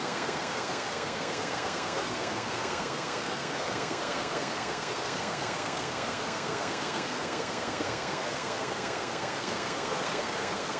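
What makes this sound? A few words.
waterfall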